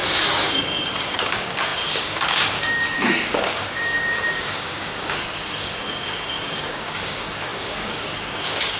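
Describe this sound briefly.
Room noise during a pause in speech, with scattered small clicks and rustles and a brief faint high tone.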